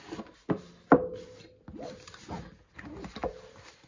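A cardboard slide-out tarot deck box being slid open and handled: a few sharp taps and knocks, the strongest about a second in, with card stock rubbing and sliding between them.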